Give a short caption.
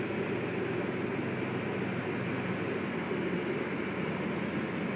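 Light aircraft's propeller engine droning steadily in cruise, heard inside the cabin.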